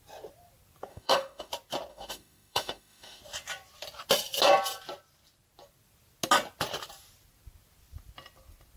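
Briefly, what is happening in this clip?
Knife chopping tomatoes on a wooden cutting board set on a metal tray: separate sharp knocks and clinks at an uneven pace.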